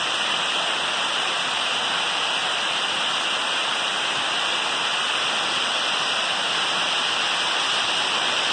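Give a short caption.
Waterfall pouring down a rock face.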